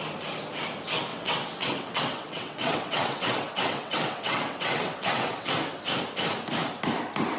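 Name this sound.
hammer and chisel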